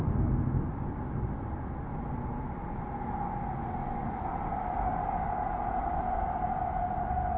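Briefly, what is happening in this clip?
Light clicks and knocks from hands fitting the plywood firewall and its clamps, over a steady low background hum of a large hall.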